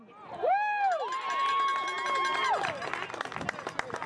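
A spectator's loud cheering yell: a short rising-and-falling shout, then one long held shout lasting about a second and a half, with crowd cheering and sharp clap-like clicks around it.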